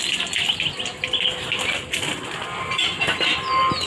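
Birds chirping and calling, with a few short clicks in between; near the end several quick chirps slide down in pitch.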